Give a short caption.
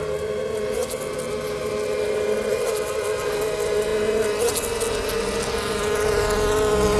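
Bee buzzing, a steady unbroken drone.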